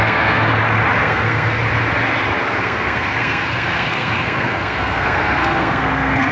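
Drone of a Beechcraft 65-B80 Queen Air, a piston-engined twin, on approach, growing louder near the end as it comes in overhead.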